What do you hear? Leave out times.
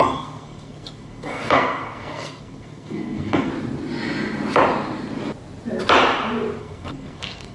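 Chef's knife slicing peeled raw potatoes on a plastic chopping board.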